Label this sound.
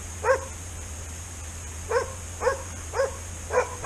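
dog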